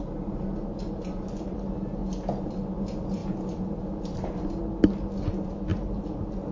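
Leg-iron chain clinking and jingling with each slow step, along with high heels clicking on a tiled floor, over a faint steady hum. The sharpest click comes about five seconds in.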